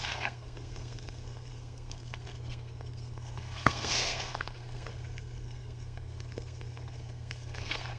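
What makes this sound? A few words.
powder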